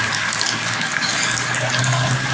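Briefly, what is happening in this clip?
Beef samosas deep-frying in plenty of hot oil: a steady sizzle with a dense crackle of small pops.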